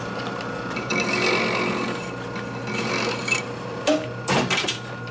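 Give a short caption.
Metal lathe running with a steady motor hum while the outside of a steel nut is cut down.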